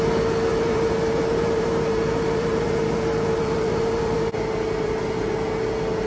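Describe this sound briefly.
Concrete mixer truck's diesel engine running while the truck drives.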